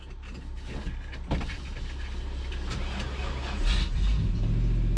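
Truck engine running, heard from inside the cab, then revving louder about four seconds in as the truck gets moving.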